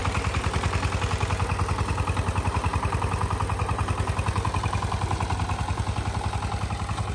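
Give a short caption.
Single-cylinder diesel engine of a two-wheel power tiller running steadily under load. The machine is bogged in knee-deep soft mud with its wheels spinning.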